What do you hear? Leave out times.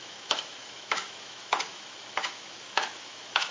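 Stick of chalk tapped again and again on a chalkboard, dotting in stars.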